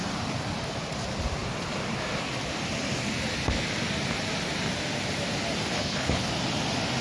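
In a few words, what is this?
stream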